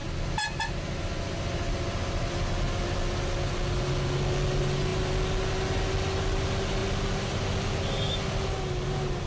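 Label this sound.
truck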